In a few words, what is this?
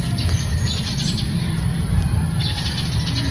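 rooster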